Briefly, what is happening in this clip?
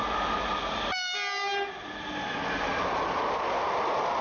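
Freight train of loaded car-carrier wagons, hauled by an electric locomotive, approaching and growing louder.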